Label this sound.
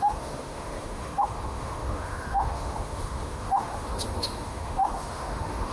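bird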